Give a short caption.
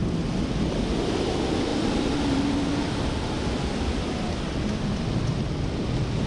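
Wind rushing over the microphone of a camera fixed to a tandem hang glider's wing frame in flight: a loud, steady roar, with faint tones that slowly rise and fall in pitch.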